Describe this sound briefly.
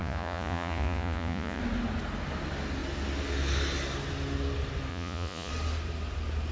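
A motor vehicle going by on the street.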